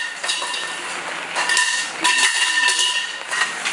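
Aluminium folding cots being unfolded and set up: metal frames and legs clanking and clicking into place, with short metallic rings.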